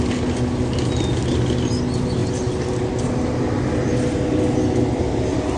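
Diesel-powered express train standing at the platform with its engines idling: a steady, even hum.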